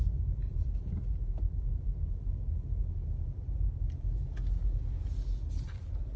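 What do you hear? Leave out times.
Low, steady rumble of a Dodge Charger creeping along at a few miles an hour, heard from inside the cabin, with a few faint clicks.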